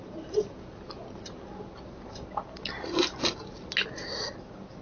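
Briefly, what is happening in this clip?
A person chewing a mouthful of spicy instant noodles close to the microphone.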